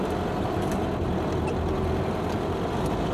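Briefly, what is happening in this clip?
Steady driving noise from a 1971 Volkswagen dune buggy under way, with engine and wind noise on the open car.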